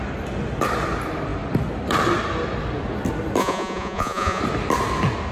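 Pickleball rally: paddles striking a hard plastic pickleball back and forth, about six sharp pocks spaced roughly a second apart, echoing in a gymnasium.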